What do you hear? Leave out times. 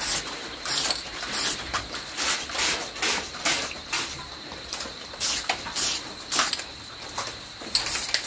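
Aerosol spray-paint can hissing in many short, irregular bursts as paint is dabbed onto the cab's metal.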